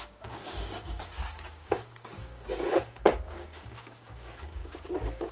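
Hands rubbing and pulling one-way-stretch automotive vinyl over a motorcycle seat's foam base, in a series of short scuffing strokes, the loudest a little after two and a half seconds in.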